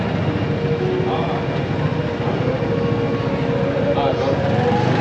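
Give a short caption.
Street ambience with a small motor scooter's engine running as it rides along the street, under passers-by talking now and then.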